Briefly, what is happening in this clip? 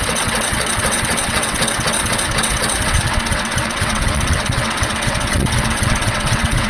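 Fowler 1PA stationary engine running on its first run, fed by a carburettor, with a steady rhythmic beat.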